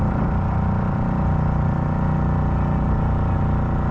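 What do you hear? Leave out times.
Small motorboat's engine running steadily while the boat is under way.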